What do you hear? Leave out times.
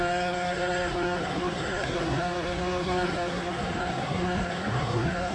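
Bixler 3 RC plane's electric motor and propeller whining in flight over a steady rush of air. The pitch dips and rises several times as the throttle is changed.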